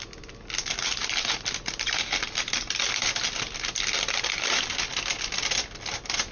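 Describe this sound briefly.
Pin packaging rustling and crinkling as it is handled, a dense run of small irregular crackles after a quieter start.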